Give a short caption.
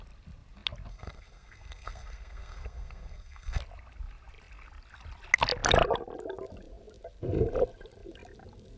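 Muffled underwater sound as heard through a camera housing.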